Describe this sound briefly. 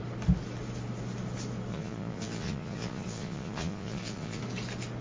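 Trading cards being flipped and slid through gloved hands, a soft rustle with faint light clicks, over a steady low hum.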